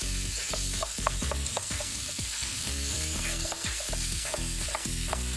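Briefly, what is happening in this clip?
Pieces of smoked roast pork sizzling in olive oil in a frying pan over high heat, with irregular clicks and taps from stirring and knife work on a board.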